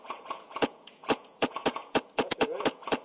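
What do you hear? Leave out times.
An HPA airsoft rifle with a Wolverine Inferno Gen 2 engine firing single shots.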